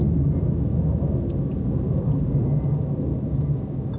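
Steady low rumble inside a parked car with the engine idling, with a few faint chewing clicks.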